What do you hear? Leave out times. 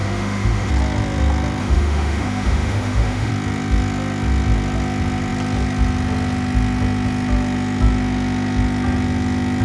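De'Longhi Scultura ECZ351BK espresso machine's vibration pump running steadily, a constant buzzing hum as it pushes water through the coffee grounds while a shot pours.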